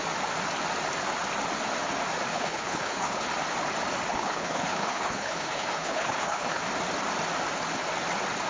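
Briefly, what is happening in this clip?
Shallow rocky stream flowing over stones: a steady, even rush of water with no breaks.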